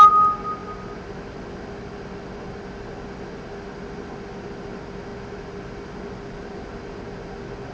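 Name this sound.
computer alert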